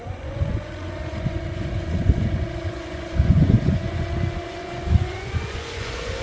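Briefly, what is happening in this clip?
RC Ju-87 Stuka model's motor spinning the propeller during a throttle check.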